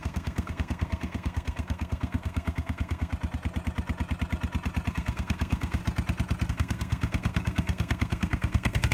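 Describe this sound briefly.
Yamaha SR400's single-cylinder four-stroke engine idling with an even, steady beat.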